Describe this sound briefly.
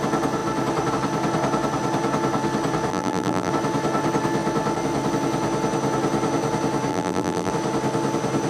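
Sheldon Vernon horizontal milling machine taking a power-fed cut on a T-nut blank with a dull arbor-mounted milling cutter.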